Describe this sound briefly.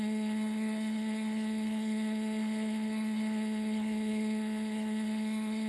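Motorcycle engine heard from on board, running at a steady cruise with an even hum.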